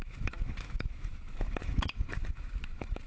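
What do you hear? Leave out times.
Mountain bike descending a rough trail at speed: a continuous low rumble of tyres on stones and dirt and wind on the microphone, with frequent sharp knocks and rattles from the bike over rocks.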